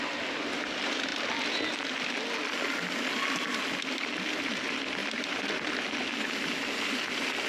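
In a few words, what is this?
bicycle tyres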